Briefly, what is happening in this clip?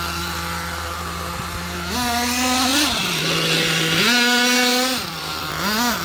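Small nitro glow engine of a 1/8-scale XTM monster truck running under radio-controlled throttle: it revs up in short bursts, rising and falling in pitch, and drops back to a steady idle between them, again and again.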